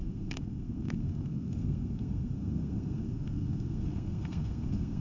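Wind buffeting the microphone: a steady, dull low rumble, with a few faint ticks over it.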